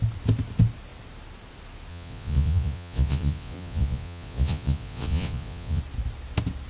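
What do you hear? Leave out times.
Typing on a computer keyboard: irregular runs of key clicks and dull key thumps, with short pauses between runs.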